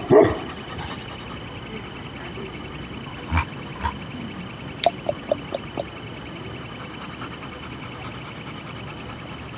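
A Bakarwal dog barks twice in quick succession at the very start. Then crickets chirp steadily, with a few faint clicks in the middle.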